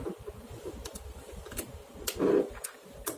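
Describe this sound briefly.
Small metal magnetic balls clicking and snapping together as they are pressed onto and bent into a shape by hand: scattered sharp clicks at an uneven pace, with a handful of louder snaps.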